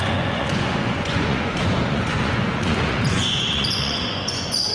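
Basketball game on an indoor hardwood court: the ball bouncing on the floor, and a few short high sneaker squeaks in the second half, over a steady hiss of hall noise.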